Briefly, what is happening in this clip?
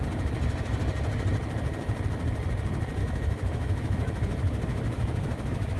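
Tour helicopter in steady cruising flight, heard from inside the cabin: a constant heavy engine and rotor drone, deepest in the low range, with a faint steady high whine.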